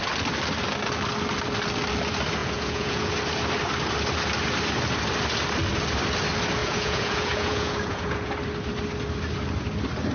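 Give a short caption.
Industrial scrap-metal shredder running, grinding and clanking through mixed scrap metal.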